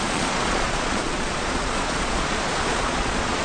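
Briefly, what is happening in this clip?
Steady rushing of wind outdoors, with a low rumble of wind on the microphone, swelling in gusts and changing abruptly a few times.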